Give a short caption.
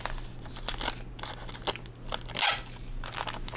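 Clear plastic card sleeves and holders being handled: scattered crinkles and clicks as a trading card is slipped into a sleeve.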